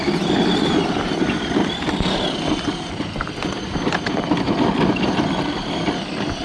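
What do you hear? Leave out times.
Electric motor and gear drive of an RC crawler truck whining as it drives over dirt and gravel, the whine rising and falling with the throttle, with small crunches and clicks of the tyres on stones.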